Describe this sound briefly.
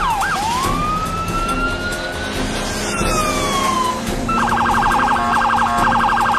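Police car siren.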